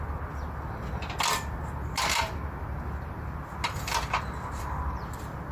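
Aluminium stepladder being handled and opened: a few sharp knocks and clacks, one about a second in, a pair about two seconds in and a quick group of three about three and a half seconds in, over a steady low rumble.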